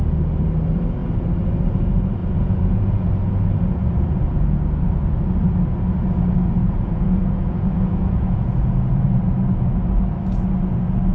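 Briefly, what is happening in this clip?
Inside the cabin of a 2019 Bentley Continental GT cruising: a steady low engine and tyre rumble whose pitch shifts a little with speed.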